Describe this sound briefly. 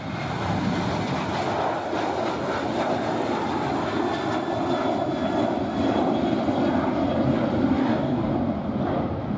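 Boeing 737 jet engines at takeoff power.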